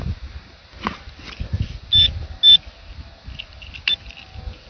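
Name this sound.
pinpointer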